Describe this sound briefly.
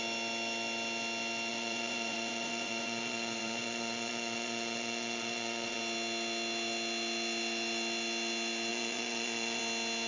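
12-volt Firgelli linear actuator's electric motor running steadily with a whine as it retracts a transfer-table drawer.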